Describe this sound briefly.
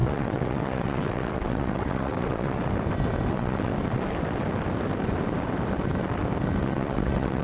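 Air rushing over the onboard camera of a Bixler 2 foam FPV plane in flight, with its electric motor and propeller running underneath.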